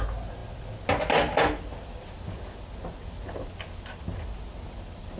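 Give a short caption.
Hand tools and metal parts being handled: irregular clinks and knocks.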